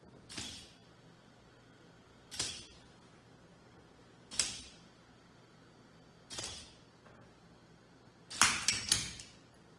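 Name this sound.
humanoid robot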